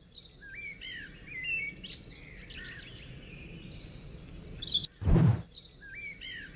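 Several birds chirping and calling in quick short sliding notes over a faint low background rumble. A little past halfway, a brief loud low sound cuts across them, and the chirping resumes after it.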